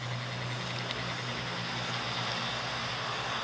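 Steady wash of road traffic noise, heavy enough that it is called terrible.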